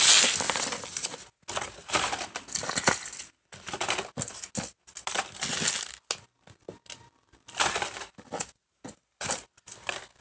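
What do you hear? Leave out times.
Candy wrappers of plastic and foil being crinkled and torn open by hand.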